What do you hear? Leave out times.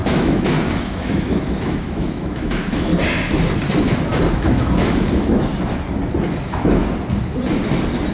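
Boxing gloves thudding in irregular runs of punches on pads and bodies, with shuffling footwork on the ring canvas, over a steady low rumble of gym noise.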